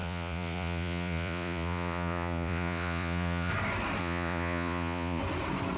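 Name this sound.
engine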